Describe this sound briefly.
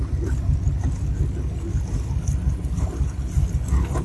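Low, unsteady rumble aboard a boat on open water, with wind on the microphone and a few faint knocks.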